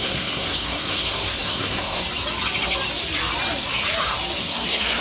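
Steady high-pitched chorus of insects, with a stretch of faster, pulsing chirps about three seconds in.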